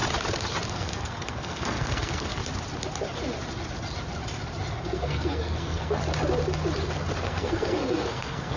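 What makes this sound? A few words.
pigeon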